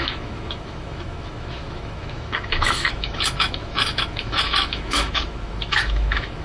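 Light, irregular clicks and ticks of a small screwdriver and landing-gear parts as the gear is fitted to an EPP foam RC model plane, starting about two and a half seconds in and coming several times a second.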